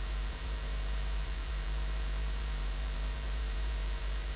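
Steady low electrical mains hum, unchanging, with no other sound over it.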